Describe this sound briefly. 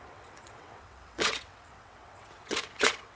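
Crackling and sharp clicks from a Skittles packet being handled and Skittles being eaten.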